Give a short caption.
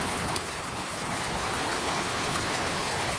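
Steady rain falling, an even hiss of drops.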